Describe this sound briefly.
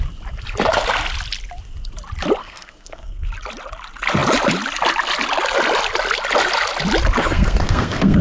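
Water splashing and sloshing in irregular bursts beside a canoe as a large hooked brook trout thrashes at the surface.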